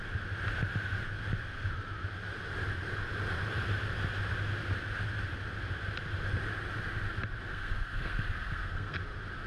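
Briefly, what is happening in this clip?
Wind rushing over a GoPro's microphone as a skier runs downhill, with the hiss of skis sliding on packed snow.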